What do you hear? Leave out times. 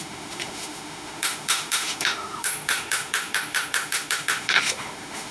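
Blacksmith's hand hammer forging a steel knife blank from a piece of brake disc rotor on an anvil.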